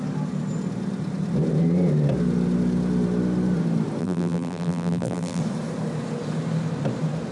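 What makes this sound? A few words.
motorcycle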